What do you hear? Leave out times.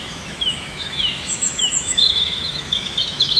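Woodland birdsong: several small birds chirping and singing in short, quick notes over a faint background hiss.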